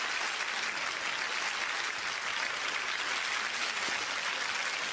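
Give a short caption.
Theatre audience applauding: many people clapping steadily.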